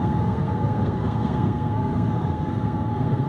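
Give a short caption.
Steady cabin noise inside a Boeing 787-8 airliner on approach with the flaps extended: a low, even rush of engine and airflow noise with a steady high whine over it.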